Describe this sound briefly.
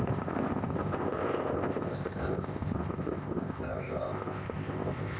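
Wind buffeting the phone's microphone in a loud, steady rumble, with car traffic on the road behind.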